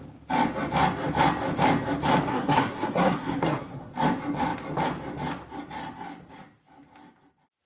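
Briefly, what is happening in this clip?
Hand rasp scraping a rough oak branch in quick back-and-forth strokes.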